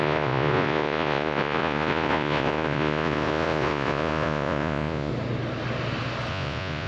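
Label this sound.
airplane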